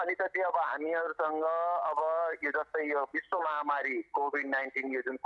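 Speech only: a voice talking steadily over a telephone line, with the narrow, thin sound of a phone call.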